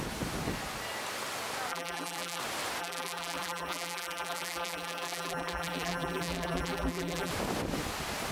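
Rushing whitewater of a river slalom course, a steady roar. Wind buffets the microphone in low rumbles at the start and again from about six seconds in.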